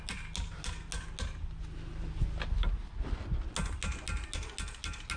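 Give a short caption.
Brass hammer tapping a new U-joint bearing cap into a Toyota driveshaft yoke, metal on metal.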